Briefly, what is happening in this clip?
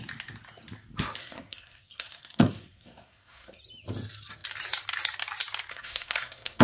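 Aerosol spray paint cans hissing in many short bursts as paint is sprayed onto paper, with a handful of sharp knocks in between.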